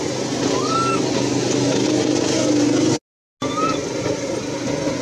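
A motor vehicle's engine running close by, building up over about three seconds, then cut off abruptly by an edit and resuming more quietly. A short high rising-and-falling call sounds over it about a second in, and again near the end.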